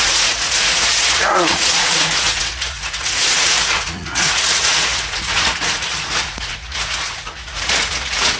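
Plastic packaging bag crinkling and rustling while an air rifle is pulled out of it. A short, falling, whine-like voice is heard about one and a half seconds in.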